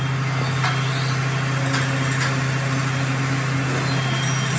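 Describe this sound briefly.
Stick arc welding on the broken teeth of a steel truck gear: the arc crackling over a steady low machine hum.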